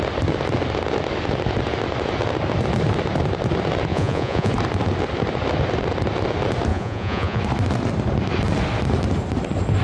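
Aerial fireworks display going off in a steady barrage of low booms, with many sharp crackling pops.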